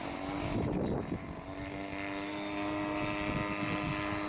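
Model jet turbine (Jet Central Super Bee) running steadily in the R.C. F-16 on the runway, a steady pitched whine that sets in about one and a half seconds in, over rumbling gusts of wind on the microphone, loudest about a second in.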